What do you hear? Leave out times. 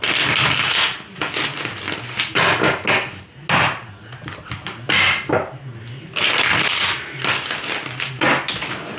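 A tarot deck being shuffled by hand: irregular bursts of cards rustling and clacking together.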